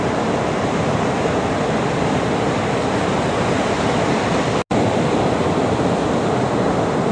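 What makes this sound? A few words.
ocean waves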